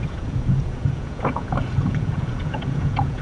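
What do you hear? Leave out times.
Kayak being paddled on calm water: paddle blades dipping with small splashes and drips, over soft, irregular low thumps.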